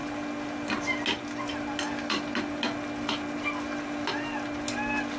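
Cooking utensil clacking and scraping against a pot as simmering chicken adobo is stirred: a run of sharp clacks, the loudest a little over a second in.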